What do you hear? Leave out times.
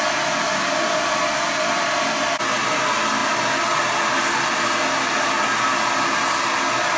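Steady hum with a high, steady tone running through it: the background noise of a hospital intensive-care room with its equipment running.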